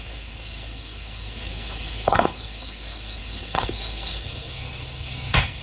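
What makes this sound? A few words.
chopping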